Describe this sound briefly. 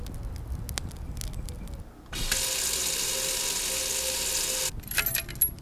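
Wood fire crackling with sharp pops.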